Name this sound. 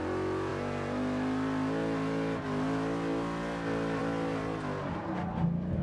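car engine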